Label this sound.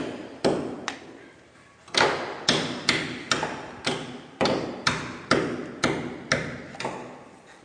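knocking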